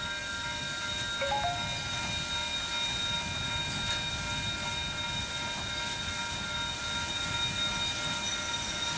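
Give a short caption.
A New Zealand Ja class steam locomotive, number 1271, standing with steam hissing and a set of steady high whining tones held throughout, under a low murmur of crowd chatter.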